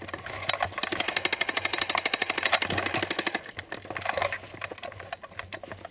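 Airsoft electric gun firing one full-auto burst: a rapid, even clatter of shots that starts about half a second in and lasts about three seconds, followed by a few scattered clicks.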